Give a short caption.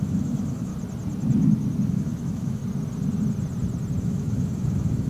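A lashup of several Grand Trunk diesel-electric road locomotives hauling a long freight train, their engines making a steady low rumble as the train approaches.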